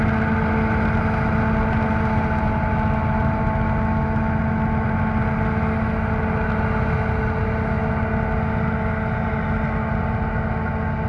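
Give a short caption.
Claas Lexion combine harvester threshing rye, its engine and threshing machinery giving a steady hum with several held tones. The sound eases off slightly as the machine moves away.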